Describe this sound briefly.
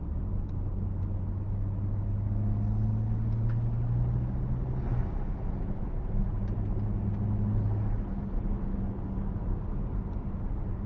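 Car interior on the move: the Saab 9-3 Turbo X's turbocharged V6 hums under road and studded winter-tyre noise.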